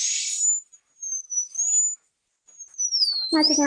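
High-speed dental air-turbine handpiece: a high whine that spins up sharply at the start with a hiss of air and water spray, stops twice briefly, then runs again, sinking in pitch about three seconds in and climbing back. The handpiece is cutting away an old restoration on the tooth.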